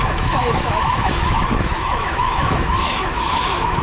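Wind buffeting the phone's microphone, a loud, steady rumbling roar.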